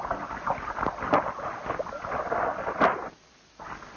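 Water splashing as a person bathes, a dense run of irregular splashes that breaks off suddenly about three seconds in and starts again just before the end.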